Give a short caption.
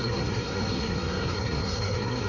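Bee vacuum running steadily: a motor whine over a steady rush of air being drawn through the corrugated hose, with a few faint ticks scattered through.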